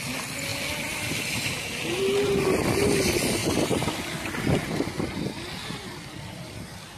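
Lego Maersk train running past close by on plastic track: a rumble of the motor and wheels that builds about one and a half seconds in, with rapid clattering over the track joints around the middle. Two short wavering calls sound near the loudest part.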